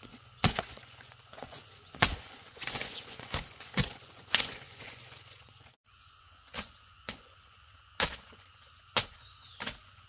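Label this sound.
breaking stems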